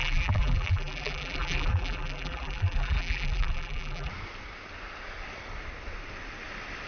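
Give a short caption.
Surf breaking on and washing through the boulders of a rock jetty, surging loud a few times, with wind buffeting the microphone. A few sharp knocks come through it.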